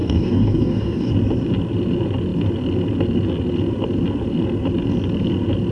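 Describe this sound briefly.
Steady rumble of a bicycle riding up a tarmac lane.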